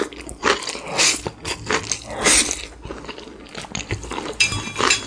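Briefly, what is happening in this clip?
Close-miked chewing of a big mouthful of Jjapaghetti black-bean instant noodles: wet smacking and crunching in quick, irregular clicks.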